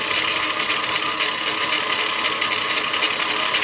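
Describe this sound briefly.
Electric drill press running steadily, a machine whine made of several fixed tones.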